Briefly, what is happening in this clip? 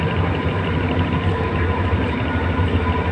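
A tugboat's diesel engine runs steadily under load while towing a barge, a constant low drone with even overtones that holds throughout.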